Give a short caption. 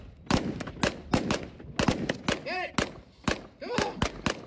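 Rapid pistol fire, shot after shot.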